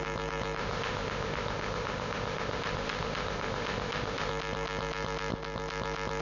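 Interference on a faulty church sound-system feed: a steady electrical hum with a rapid, even train of clicks, several a second.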